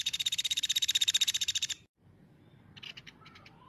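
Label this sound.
woodpecker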